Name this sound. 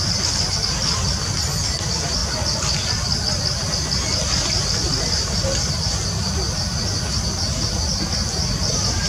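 insects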